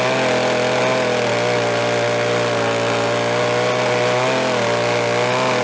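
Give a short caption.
Gas chainsaw at full throttle cutting into a cabin wall log.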